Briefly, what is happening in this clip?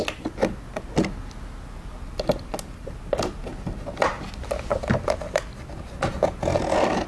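A utility knife scraping and cutting through a paper protective label stuck over a wall box, heard as scattered scratches and clicks.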